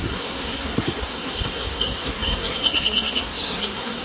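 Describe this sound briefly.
Honeybees buzzing around an open hive, a faint steady hum.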